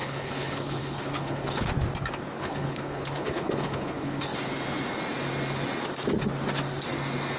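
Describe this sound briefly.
TIG welding arc on a custom engine mount.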